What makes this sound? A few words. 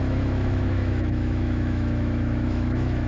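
ATV engine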